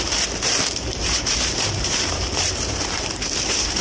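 Plastic packaging bags rustling and crinkling faintly as they are handled, in irregular short crackles.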